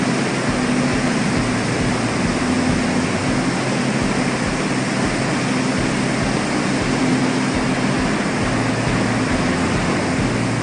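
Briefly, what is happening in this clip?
Steady, loud industrial roar of heavy steelworks machinery, with a low hum held underneath.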